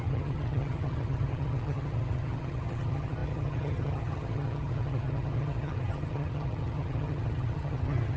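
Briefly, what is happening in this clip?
Boat engine running steadily, a loud low drone that holds an even level throughout, with faint voices underneath.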